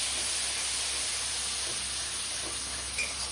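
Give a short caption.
Chopped onion sizzling as it fries in hot oil in a pan.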